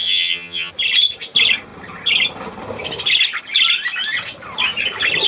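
A flock of budgerigars calling in a steady run of short, high chirps, one after another.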